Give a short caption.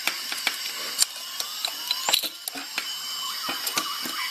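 Steel multi-tool bottle openers clicking and clinking against beer-bottle crown caps and a glass tabletop as caps are pried off.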